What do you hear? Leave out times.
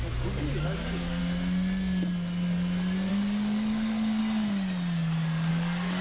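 An SUV engine working hard in deep mud: revs held high and steady.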